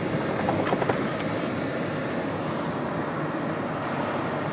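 A car moving slowly, heard from inside the cabin: steady engine and tyre noise, with a few faint clicks about a second in.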